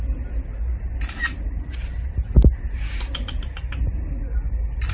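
Camera shutter clicks: a single shutter sound about a second in, a quick burst of several clicks around three to four seconds in, and another single shutter sound about five seconds in. A short low thump, the loudest sound, comes about two and a half seconds in.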